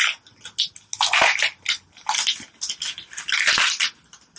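Thin plastic wrapping crinkling as it is peeled off a small doll, in irregular crackly bursts with short pauses between them.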